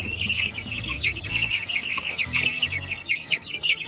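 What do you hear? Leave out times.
A flock of young broiler chicks peeping: many high, short calls overlapping in a continuous chatter.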